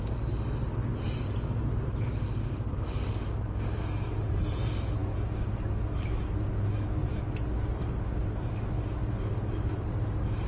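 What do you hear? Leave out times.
Liquid being poured or filling a container, over a steady low mechanical hum, with scattered knocks and clatter of kitchen work.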